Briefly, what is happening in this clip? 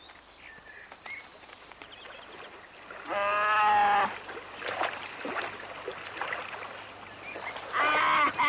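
An animal calling again and again.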